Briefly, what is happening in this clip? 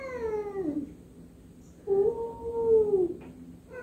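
Two domestic cats meowing at each other in three drawn-out yowls, each sliding down in pitch.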